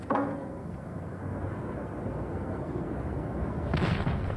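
A steady low rumble, with a short knock about a third of a second in and a sharp bang about four seconds in: a homemade capped-pipe bomb going off.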